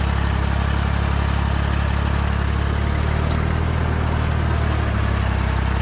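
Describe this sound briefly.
Ursus C-360 tractor's diesel engine running steadily as the tractor drives across a field pulling a mounted sprayer, with a loud, even engine drone throughout.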